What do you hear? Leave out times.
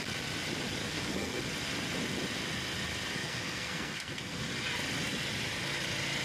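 Buell motorcycle engine running steadily at cruising speed, heard from on board under a constant rush of wind and road noise.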